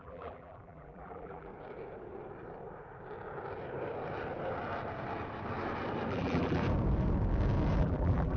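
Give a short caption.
Eurofighter Typhoon's twin EJ200 jet engines, a rushing roar that swells steadily as the jet comes closer.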